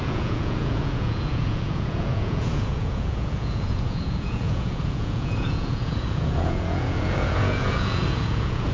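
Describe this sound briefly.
Road traffic heard from a motorbike riding through city traffic in heavy rain: a steady low rumble of engines and wind over a hiss of rain and wet tyres.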